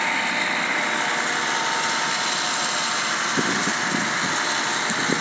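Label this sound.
fire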